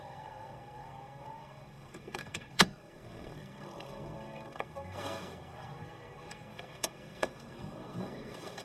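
A car's SOHC engine idling, heard from inside the cabin, under people talking. There is one loud sharp knock about two and a half seconds in and a few lighter clicks near the end.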